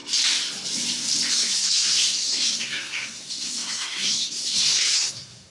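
Water running from a bathroom tap while hands are washed under it, the flow sound shifting unevenly as the hands move in the stream. The water starts about a third of a second in and stops shortly before the end.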